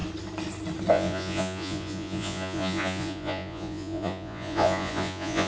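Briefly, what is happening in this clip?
A spoon stirring egg in a plastic measuring jug, knocking and scraping against the sides in irregular clicks and taps.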